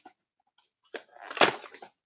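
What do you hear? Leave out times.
Packaging crinkling and tearing as a mystery mini box is opened by hand: a run of short, irregular crackles.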